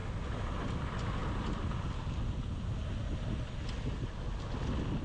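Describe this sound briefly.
Wind buffeting an action camera's microphone during a mountain-bike ride: a loud, even rumble with scattered clicks and rattles.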